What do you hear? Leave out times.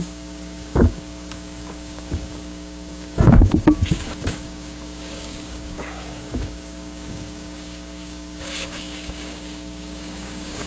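Steady electrical mains hum from the recording setup, broken by a few short thumps.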